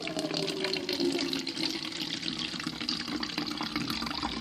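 Water being poured into a plastic bottle: a steady splashing trickle as the bottle fills.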